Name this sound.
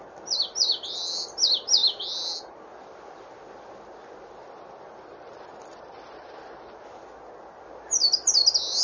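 bird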